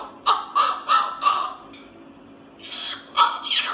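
Moluccan cockatoo babbling to itself in a speech-like mimicking voice that sounds like a devil talking. It gives a quick run of short syllables, pauses for about a second, then starts again near the end.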